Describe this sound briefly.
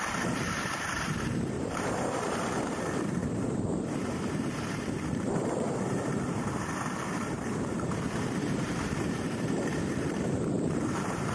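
Skis sliding and scraping over groomed snow during a downhill run, with wind rushing over the microphone.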